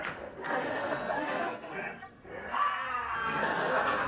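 Theatre audience laughing and murmuring, with a brief lull a little past halfway before the laughter picks up again.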